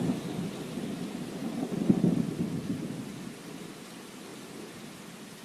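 Thunder rumbling and dying away over steady rain, with a second rumble about one and a half seconds in. The rain goes on more quietly toward the end.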